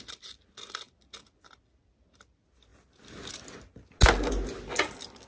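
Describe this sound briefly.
Cutters snipping and snapping the little metal tabs off the ends of a new light switch's mounting strap: a string of sharp clicks and snaps.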